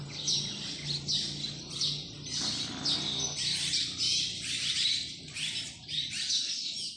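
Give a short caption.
Small birds chirping and twittering over and over, many short high calls.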